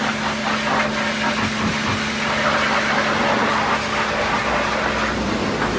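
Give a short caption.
A long-handled brush scrubbing soapy foam over the steel side of a dump-truck body, in repeated swishing strokes, over a steady machine hum.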